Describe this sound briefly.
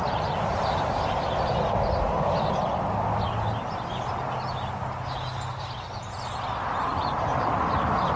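Outdoor street ambience: a soft wash of noise that swells and fades slowly, with a steady scatter of light, quick clicks throughout.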